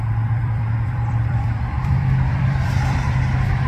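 A motor vehicle engine running steadily, a low hum that steps up slightly in pitch about two seconds in, over a haze of road noise.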